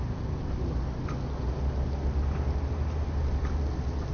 Berlin Wall of Sound, rudow alt-glienicke above highway tunnel artificial nature reserve 080909